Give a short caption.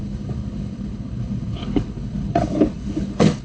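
A handful of sharp plastic clicks and knocks as a filter coffee maker's lid and carafe are handled.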